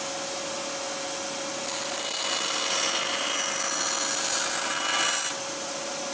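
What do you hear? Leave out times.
Benchtop bandsaw running with a steady hum, its blade cutting through thin plywood to rough out a gusset.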